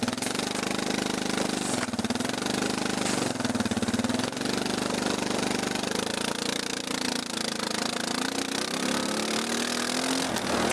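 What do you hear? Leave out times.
Arctic Cat 250 ATV engine running under load as it tows snowboarders on ropes, its pitch rising and falling with the throttle.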